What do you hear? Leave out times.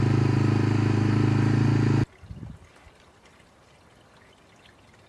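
Small single-cylinder ATV engine idling steadily.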